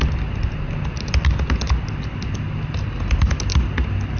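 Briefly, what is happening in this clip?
Typing on a computer keyboard.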